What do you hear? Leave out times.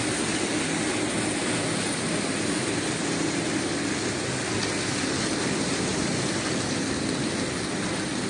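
Märklin H0 model trains running on the layout's metal track, a steady rumble of wheels and electric motors that holds even throughout.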